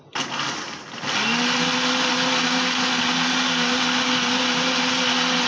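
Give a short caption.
Electric kitchen blender pureeing boiled falsa (phalsa) berries in their cooking water: two short pulses.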